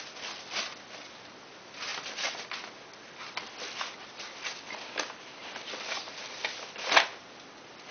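Thin plastic shopping bag crinkling and rustling in irregular bursts as a Maltese puppy roots in it and tugs at it with her mouth, with the loudest crackle about six and a half seconds in.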